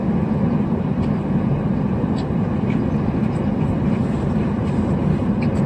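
Steady low hum of a car heard from inside its cabin, with a few faint soft ticks over it.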